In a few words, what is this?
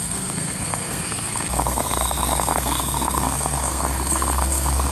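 ambience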